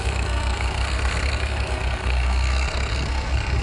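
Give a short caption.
Fordson E27N tractor engine running steadily as it pulls a plough through the soil.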